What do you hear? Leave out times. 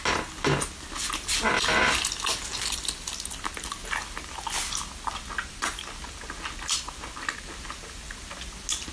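A person chewing and biting cooked octopus close to the microphone, with short clicks at irregular intervals throughout.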